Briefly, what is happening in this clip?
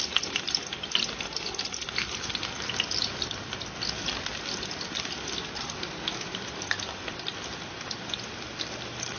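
Spinach pakoras deep-frying in hot oil, a dense crackling sizzle.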